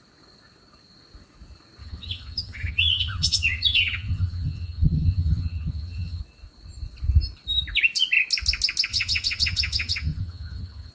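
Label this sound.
nightingale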